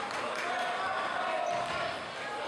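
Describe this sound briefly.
Basketball bouncing on a hardwood court as it is dribbled, a run of short knocks, over the chatter of spectators in a large gym.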